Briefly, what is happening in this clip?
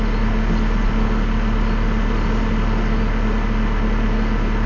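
Dacia Solenza car engine running steadily, a constant hum with a few steady tones that hold the same pitch throughout.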